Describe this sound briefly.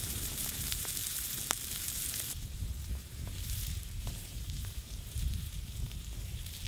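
Whole beef tongue sizzling on a hot steel plate over a wood fire.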